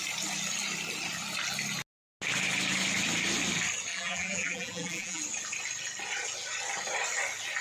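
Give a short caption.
Fish steaks deep-frying in hot oil in a wide iron pan, a steady sizzle.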